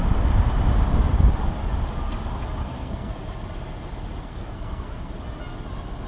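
A vehicle rolling slowly with a low rumble and wind on the microphone, which dies down about two seconds in as it comes to a stop; a steady, quieter vehicle hum carries on.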